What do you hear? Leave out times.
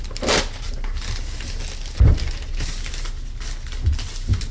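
Clear plastic shrink wrap being ripped and crinkled off a cardboard box, with a few dull thumps as the box is handled.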